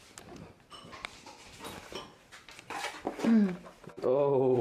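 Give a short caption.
Wordless vocal calls.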